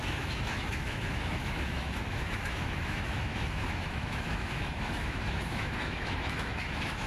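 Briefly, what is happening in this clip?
Freight train hauled by WAG-9 and WAG-7 electric locomotives.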